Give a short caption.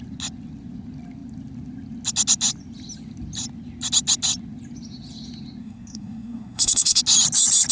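Chickadee nestlings begging in the nest box.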